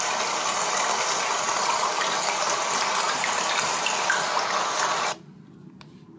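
Recorded water-and-rain white-noise track playing from a tablet's sleep-sounds app as a steady hiss. It cuts off suddenly about five seconds in.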